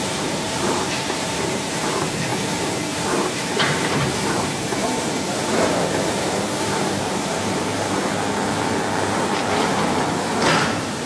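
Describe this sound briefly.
Industrial carpet washing machine running: a steady mechanical hum and hiss with a few louder knocks.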